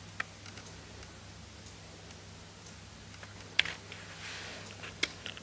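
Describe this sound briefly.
Lop-eared rabbit grooming its face with its front paws.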